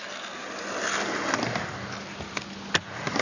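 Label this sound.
skateboard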